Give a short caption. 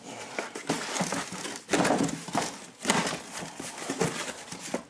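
A cardboard box being opened by hand, with irregular scrapes, knocks and rustles of cardboard.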